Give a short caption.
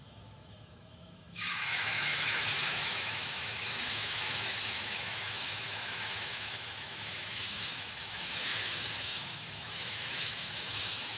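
Jackfruit dosa batter sizzling on a hot tawa as it is poured and spread in circles with a ladle.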